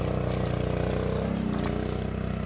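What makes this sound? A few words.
tiller engine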